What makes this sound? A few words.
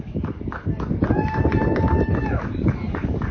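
horse hooves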